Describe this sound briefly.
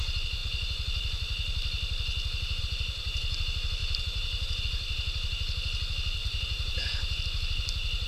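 An engine idling with an even, steady low throb, under a steady high-pitched whine.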